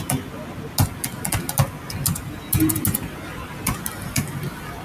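Computer keyboard being typed on: an irregular run of sharp key clicks as a few words are entered.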